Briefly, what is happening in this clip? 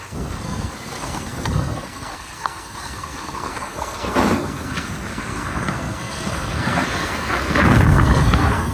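Snowboard sliding and scraping over groomed snow, with wind buffeting the microphone in gusts.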